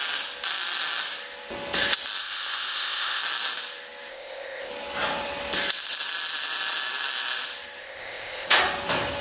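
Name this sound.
welder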